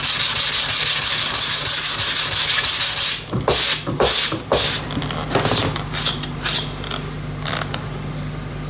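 A sanding block rubbed back and forth over the fingers of a wooden box joint in quick, even strokes, which stop about three seconds in. A few slower separate strokes follow, then only light handling sounds.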